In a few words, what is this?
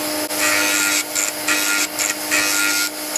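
jointer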